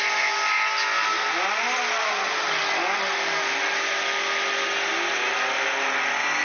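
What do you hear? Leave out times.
Drag race car engines at the starting line, loud.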